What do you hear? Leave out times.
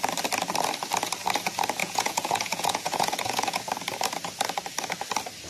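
A metal spoon stirring quickly in a plastic measuring jug, clicking and scraping rapidly against the sides as sugar is dissolved into lemon juice and water.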